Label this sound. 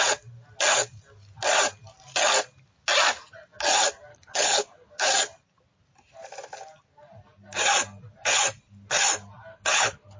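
file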